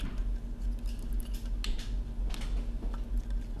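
A few light, separate clicks and snaps of small parts being handled and seated on an iPhone 6S test dock. A steady electrical hum from the bench equipment runs underneath.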